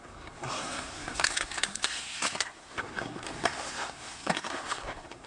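Irregular crackling and rustling of things being handled close to the microphone, with scattered sharp clicks.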